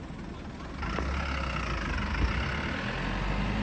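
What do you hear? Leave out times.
Garbage truck with a ShinMaywa G-RX packer body, its diesel engine running with a low hum.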